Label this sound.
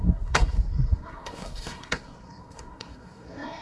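knife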